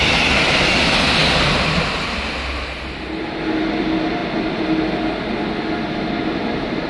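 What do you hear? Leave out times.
A train passing at speed.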